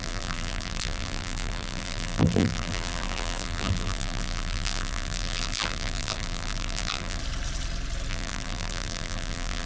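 Steady splashing hiss of water moving past a slow-trolling fishing boat over a low steady rumble. A dull knock comes about two seconds in, and a few light clicks follow from handling gear on the boat.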